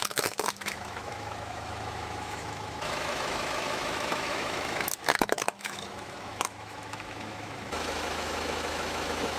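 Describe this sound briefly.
Plastic toy trucks cracking and snapping under a slowly rolling car tyre, several crushes in a row, each a quick cluster of sharp cracks. The car's engine runs steadily underneath, cutting abruptly between clips.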